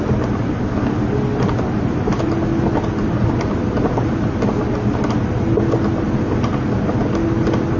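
Small metallic clicks and ticks from a model four-stroke engine's gearless exhaust-valve gear, a pawl-driven ratchet wheel working the valve pushrod, as the engine is turned over slowly. The clicks come at irregular intervals over a low steady hum, with one sharper click about five and a half seconds in.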